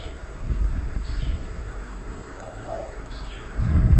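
Birds calling in the background: short, high, falling chirps every second or two, and a few short low calls, over a faint low rumble.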